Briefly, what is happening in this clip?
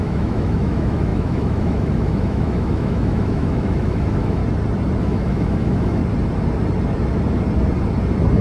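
Jet airliner cabin noise in cruise flight: a steady low rumble of engines and rushing air.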